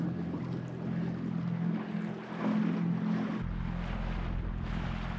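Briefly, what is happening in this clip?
Outboard motor on an inflatable dinghy running under way, a steady drone over the rush of water and wind.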